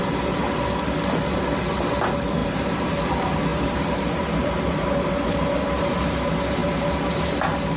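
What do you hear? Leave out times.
Chicharrones (fried pork rinds) sizzling in salsa in a frying pan over a gas burner as they are stirred with a spatula, with a steady mechanical hum underneath. A few sharp clicks of the spatula against the pan come in the latter half.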